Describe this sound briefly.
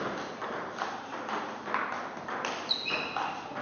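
Table tennis rally: the ball clicking off the table and the bats in quick succession, one bat faced with Sauer & Tröger Schmerz OX long-pimple rubber. Another rally on a neighbouring table adds its own clicks.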